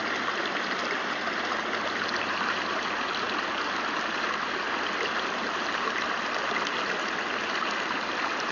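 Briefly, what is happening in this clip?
Shallow river running over and between rocks: a steady rushing and burbling of moving water.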